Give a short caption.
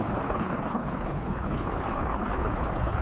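Steady wind buffeting the microphone: a constant low rumble with hiss on top and no separate events.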